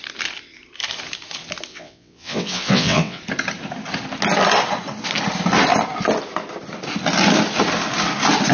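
Packaging being handled: plastic bag crinkling and cardboard box flaps rustling, faint at first, then loud, busy rustling with repeated sharp scrapes from about two and a half seconds in.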